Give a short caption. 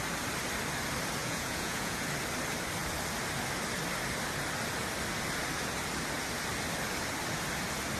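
Small waterfall cascading over boulders in a rocky stream: a steady, even rush of falling water.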